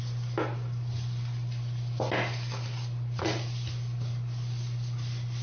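Wooden rolling pin rolling out pizza dough on a stone counter, with three light knocks of the pin on the counter, over a steady low hum.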